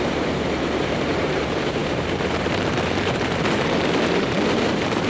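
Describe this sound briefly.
BMW K-series motorcycle riding at speed: wind rushing over the microphone with the engine running beneath.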